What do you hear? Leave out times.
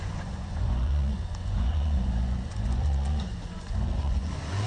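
Jeep Wrangler engine running at low trail speed, its pitch rising and falling with the throttle as it crawls over rough ground. A couple of sharp knocks come through along the way.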